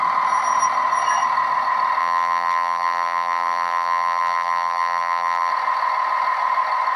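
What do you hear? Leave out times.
Digitally sampled Class 170 Turbostar diesel engine sound from a model train's DCC sound decoder, played through small speakers as the model runs in and slows.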